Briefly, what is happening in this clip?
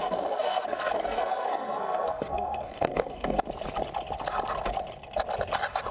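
Bicycle riding over a rocky, gravelly dirt trail: tyres crunching over loose stones and the bike rattling in a dense, continuous clatter of small knocks.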